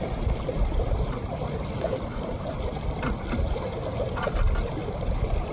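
Steady rushing of a stream running nearby, with wind gusting on the microphone and a few faint light clicks.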